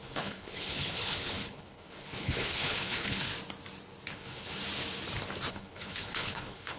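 Plastic sleeve pages of a card binder being handled: soft rustling swells every couple of seconds, then a few light clicks near the end.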